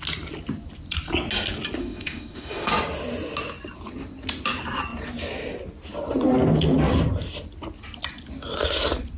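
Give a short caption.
Close-up chewing and biting of sausage and spicy instant noodles, with many sharp clicks of a metal fork against the plate.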